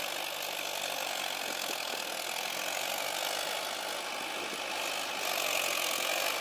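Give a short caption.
Swaraj 843 XM tractor's diesel engine running steadily as it works through paddy-field mud on iron cage wheels.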